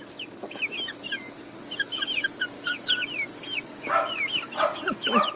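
Several hens clucking and chirping excitedly over mealworms held out by hand: a steady stream of short high chirps, with a few louder clucks about four to five seconds in.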